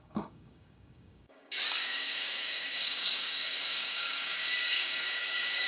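Corded rotary tool with a small disc bit running at high speed, shaving a shallow recess into a styrofoam board. A steady high whine starts about two seconds in and cuts off abruptly near the end.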